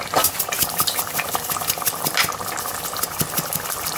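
Thick green pepper sauce (ayamase) made with vegetable oil simmering in a pot, its bubbles popping in quick, irregular clicks, with one sharper pop about two and a half seconds in.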